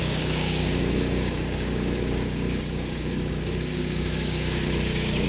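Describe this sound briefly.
Small gasoline engine of a walk-behind slice seeder running steadily under load as it cuts through thatch, growing louder and fainter several times as the machine passes back and forth.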